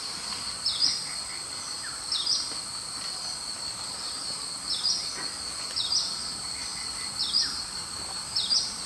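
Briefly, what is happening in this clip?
Steady high-pitched insect drone, like cicadas or crickets.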